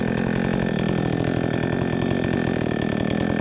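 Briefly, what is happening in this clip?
Husqvarna 266XP two-stroke chainsaw running continuously at varying throttle.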